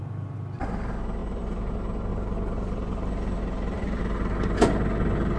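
Scania truck engine with an open exhaust idling with a steady low rumble, heard from the cab with the door open. A brief sharp sound cuts in about five seconds in.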